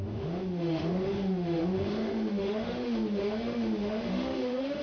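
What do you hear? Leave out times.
Race car engine heard from inside the cockpit during a drag run.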